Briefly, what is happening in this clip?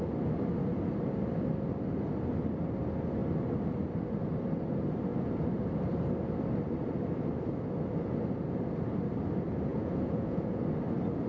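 Airbus A320 cabin noise in flight: the steady roar of the jet engines and airflow, heard from a window seat, with a thin steady hum running through it.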